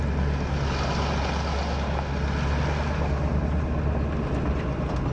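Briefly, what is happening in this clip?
Engine and road noise inside a moving pickup truck's cab: a steady low drone.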